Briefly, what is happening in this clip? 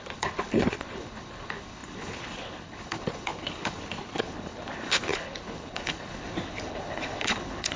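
Scattered sharp clicks and taps of a thin flat screwdriver prying at the plastic lock of a wiper-blade adapter on the wiper arm.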